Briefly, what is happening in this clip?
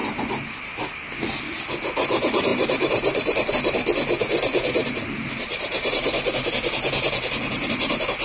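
Pencil shading on notebook paper.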